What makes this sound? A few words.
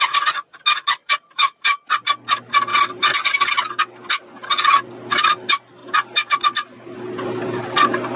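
metal file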